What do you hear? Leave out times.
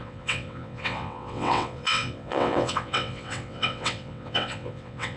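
A white ceramic spoon clinking and scraping against a glass bowl of broth: a string of irregular light taps, some ringing briefly.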